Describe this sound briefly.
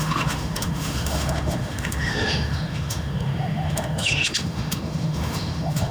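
Budgerigar chirping in short, scattered calls.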